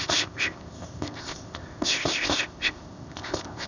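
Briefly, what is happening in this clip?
Boxing gloves striking focus mitts in groups of two or three sharp smacks, about five groups in all. Between the smacks, shoes scuff and shuffle on the hard court.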